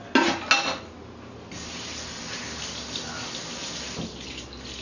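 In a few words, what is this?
bowl and tap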